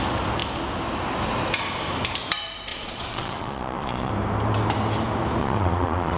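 Steady background hiss with a low hum, broken by a handful of light clicks and taps, with a short ringing ping about two seconds in.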